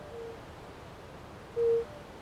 A couple or more fire-bellied toads (Bombina bombina) singing during a windy day. Recorded with Olympus LS-10.